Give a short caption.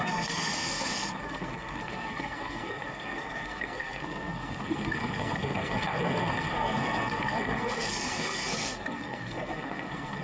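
Scuba regulator breathing heard underwater.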